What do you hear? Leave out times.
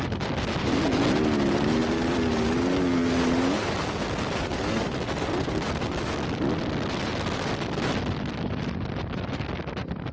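2015 Yamaha YZ250F four-stroke single-cylinder motocross bike engine being ridden hard, its pitch repeatedly climbing and dropping as the throttle is opened and shut around the track. A loud rushing noise runs over it.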